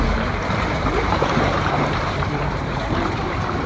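Steady wash of sea water and wind noise around an inflatable canoe out on open water, with a low rumble underneath.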